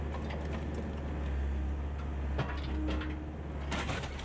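Compact excavator's diesel engine running steadily under load, with cracking and crashing of wood and sheet-metal debris as the bucket and thumb grab into a demolition pile. The loudest crashes come about four seconds in.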